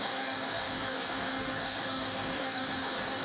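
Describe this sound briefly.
Water-well drilling rig's engine running steadily at constant speed.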